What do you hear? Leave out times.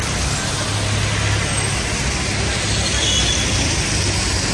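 City road traffic: a steady low rumble of cars going by.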